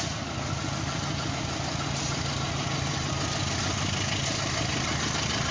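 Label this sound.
locomotive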